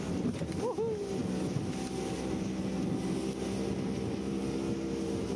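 Yamaha 90-horsepower outboard motor running steadily at speed, with wind and water noise over it. A short rising-then-falling pitched sound about half a second in.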